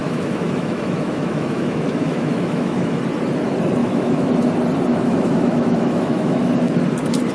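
A vehicle on the move: steady road and engine noise with a low, even hum.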